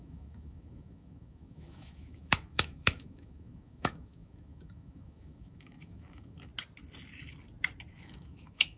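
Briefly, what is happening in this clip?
Clear slime full of glitter flakes being squeezed and stretched by hand, giving scattered sharp clicks and crackles.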